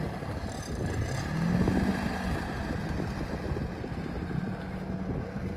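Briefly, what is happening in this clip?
Snowmobile engine revving up and easing off again and again.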